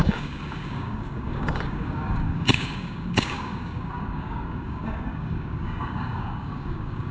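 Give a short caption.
Novritsch SSP18 airsoft pistol, converted to run on high-pressure air, firing single shots in quick, irregular succession.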